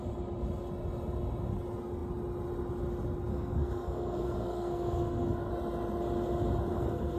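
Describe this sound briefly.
Tractor engine running steadily under load as it pulls a stubble cultivator through the soil.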